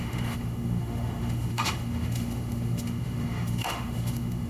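Orzo and chicken cooking in a cast iron skillet on a tabletop burner: a steady low hum and faint hiss, with two short metal clinks, about one and a half seconds in and a sharper, ringing one about three and a half seconds in.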